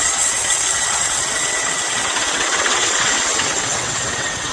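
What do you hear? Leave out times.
Mil Mi-8-family twin-turbine transport helicopter taking off and flying low overhead: a steady high turbine whine over loud rotor noise.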